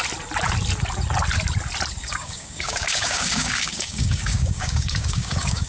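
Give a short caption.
Bare feet squelching and splashing through soft wet mud and shallow puddles, in irregular bursts.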